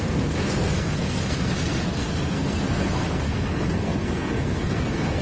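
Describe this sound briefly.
Freight cars of a Union Pacific manifest train rolling past at close range, a steady loud rumble of wheels on the rails.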